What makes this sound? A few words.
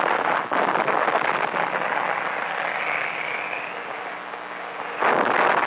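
soundtrack noise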